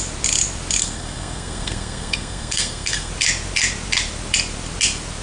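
Ratchet of a metal YEDC fidget coin clicking as its two halves are twisted: spring-loaded pawls snap over the teeth, freshly reassembled and working again. The clicks are sharp and separate, a quick run at first, then after a pause a slower, irregular series of about two or three a second.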